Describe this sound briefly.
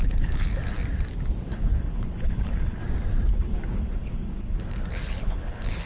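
Spinning reel cranked in short bursts while a hooked sea trout is played in, the fish splashing at the surface; wind rumbles on the microphone throughout.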